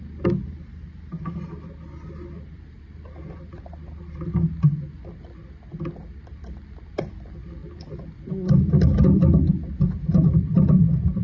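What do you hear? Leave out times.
Handling noise from a standing-desk control box and its cables.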